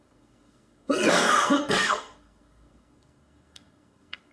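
Two coughs in quick succession, about half a second in. Near the end, two faint clicks of a spoon against a steel bowl.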